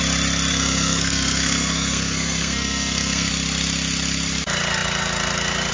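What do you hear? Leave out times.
Small petrol engine of a walk-behind rotary tiller running steadily under load as its tines churn the soil.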